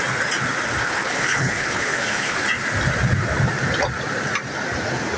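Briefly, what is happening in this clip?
Heavy rain pouring down, a loud steady hiss.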